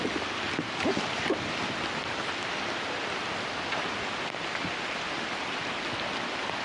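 Steady rain falling on leaves and stone, with a few sharper taps and drips standing out, the strongest about a second and one and a half seconds in and again near the middle.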